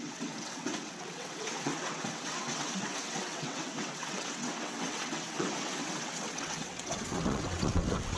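Pool water splashing and sloshing as a swimmer does breaststroke. It gets louder and fuller near the end as he comes up close.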